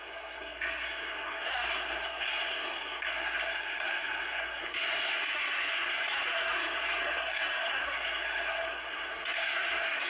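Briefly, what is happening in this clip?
Live ice hockey game sound echoing in a rink: a steady din of skates on ice and voices, with scattered sharp clacks and knocks from sticks, puck and boards.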